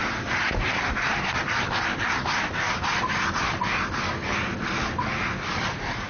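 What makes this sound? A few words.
whiteboard eraser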